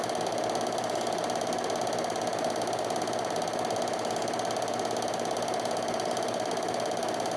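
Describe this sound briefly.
Home-movie film projector running, a steady, unchanging mechanical sound with no other sound on top.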